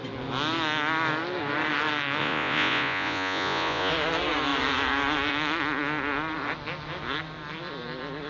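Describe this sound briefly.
Several two-stroke motocross bikes racing on the track, their engines revving up and down in overlapping, constantly shifting pitches.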